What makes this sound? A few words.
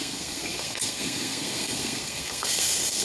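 clicks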